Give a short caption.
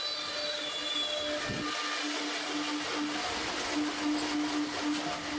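Multi-spindle CNC wood router cutting particleboard, with one spindle and bit lowered into the board.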